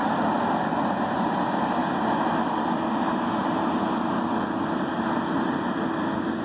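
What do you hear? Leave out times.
Cummins N14 14-litre inline-six diesel in a 2001 International 9400i semi truck running. It starts with a few quick throttle blips, settles to a steady idle.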